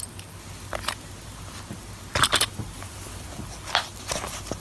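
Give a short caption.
Silicone push-pop fidget toy bubbles being pressed by a finger, giving irregular sharp pops and clicks.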